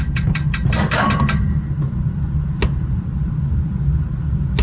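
A quick run of about eight sharp clicks or rattles in the first second and a half, then single clicks near three seconds and near the end, over a low steady rumble.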